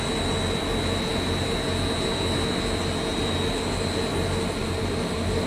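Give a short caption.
Cable extrusion machinery running steadily: a constant mechanical drone with a steady hum and a high, even whine, unchanging throughout.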